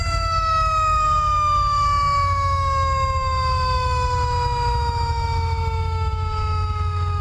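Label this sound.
siren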